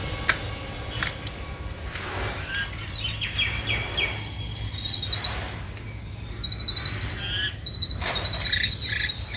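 Birds calling: several runs of rapid, high, thin notes, with some lower, harsher calls between them.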